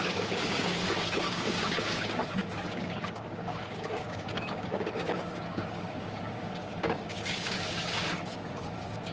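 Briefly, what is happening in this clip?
Water splashing and dripping into a stainless-steel sink as chopped cabbage and pumpkin are rinsed in a plastic colander. A few sharp knocks and clatters sound.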